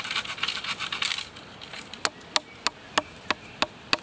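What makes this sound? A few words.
saw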